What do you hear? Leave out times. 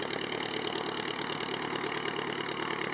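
A Tiger Moth biplane's four-cylinder Gipsy Major piston engine and propeller running steadily as the aircraft taxis on grass.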